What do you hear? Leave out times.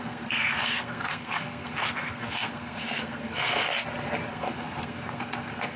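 Close-up eating sounds: bites into the baked crust of a lemon meringue pie and chewing.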